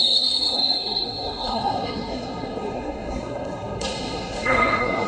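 A referee's whistle blown in one long, steady, high blast just after the start, then a shorter, lower-pitched tone about four and a half seconds in, over the murmur of voices in a sports hall.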